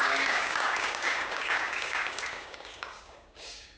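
A congregation applauding, the clapping dying away about three seconds in.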